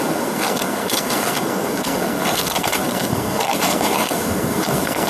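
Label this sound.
snow shovel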